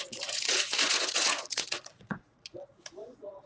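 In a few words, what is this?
card pack wrapper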